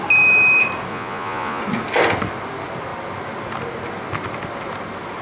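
A KY-012 active buzzer gives a single high-pitched beep about half a second long, a little under half a second in. About two seconds in there is one sharp click, the CD-tray door shutting as the door-open period ends.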